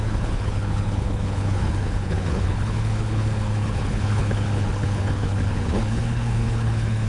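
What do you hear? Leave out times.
Yamaha Tracer 900 GT's three-cylinder engine pulling hard through the gears.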